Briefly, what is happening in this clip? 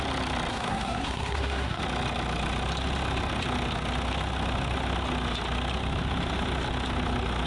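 Vintage tractor engines running steadily while pulling ploughs.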